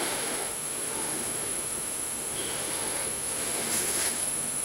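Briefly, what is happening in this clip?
Rural outdoor ambience: a steady high-pitched insect drone over soft background hiss.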